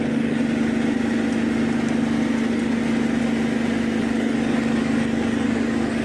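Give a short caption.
Fishing boat's engine running steadily, a loud constant drone with a low hum.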